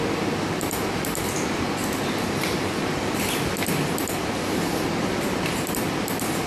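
Steady room hum with faint, sharp computer mouse clicks, often in pairs, every second or so.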